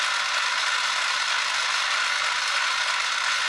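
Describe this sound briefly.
RC car's 9V DC motor and gear train running steadily under Raspberry Pi PWM drive, with the wheels spinning.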